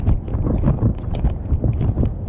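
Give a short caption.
Footsteps of a person walking on pavement, a continuous run of shoe clicks, over the low rumble of a camera held in the swinging hand.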